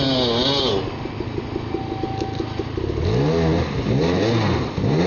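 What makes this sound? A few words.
motorcycle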